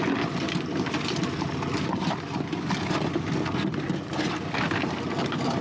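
A boat's outboard motor idling, with irregular knocks and clatter over it.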